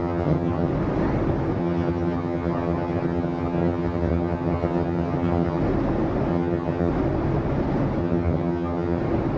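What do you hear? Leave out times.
Steady cabin noise of a Boeing 787-8 airliner in cruise: a constant rush of engine and airflow noise with a low, steady hum underneath.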